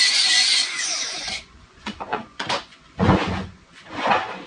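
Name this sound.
grinder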